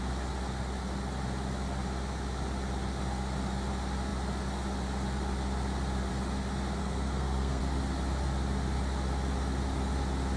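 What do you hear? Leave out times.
Light aircraft's piston engine and propeller droning steadily in cruise flight, over a haze of rushing airflow.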